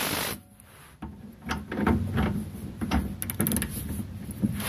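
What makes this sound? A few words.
gas torch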